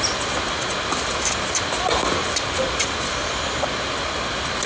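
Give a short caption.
Tennis ball pops off racquets and bounces on a hard court: a few sharp single hits.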